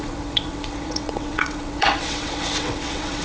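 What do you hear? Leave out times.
A small dog licking and smacking its lips.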